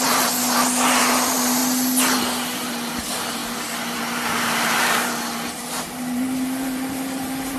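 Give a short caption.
Vacuum cleaner running with a steady motor hum and rushing air that swells louder now and then.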